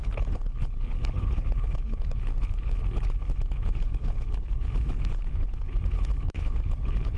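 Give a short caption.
Steady low rumble of a car driving, heard from inside the cabin: engine and road noise with a faint steady whine.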